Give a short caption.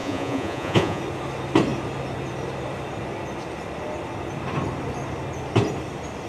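Old Busan Metro Line 1 subway cars rolling slowly past under tow.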